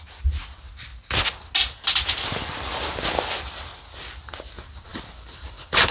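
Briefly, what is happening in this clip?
A curved karambit knife cutting the buttons off a lab coat: fabric rustling.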